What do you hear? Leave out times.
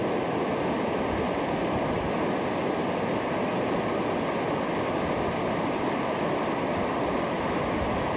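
Mountain river rushing over rocks in white-water rapids: a steady, loud wash of water noise.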